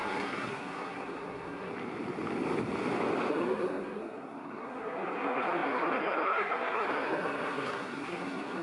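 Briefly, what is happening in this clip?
Sea waves breaking and washing up a pebble beach.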